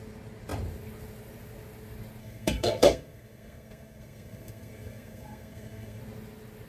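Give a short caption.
Cookware clatter on a kitchen stove and counter.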